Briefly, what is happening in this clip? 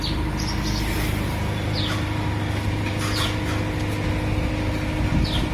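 Small birds chirping repeatedly, short high falling chirps scattered through, over a steady mechanical hum with fixed tones from a running motor.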